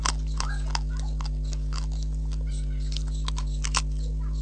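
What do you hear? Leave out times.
Close-up biting and chewing of dry, chalky clay chunks: sharp crunches and snaps at irregular intervals.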